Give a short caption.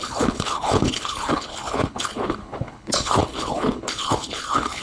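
A person biting and chewing balls of ice, with dense, irregular crunching of ice between the teeth, picked up by a clip-on microphone close to the mouth.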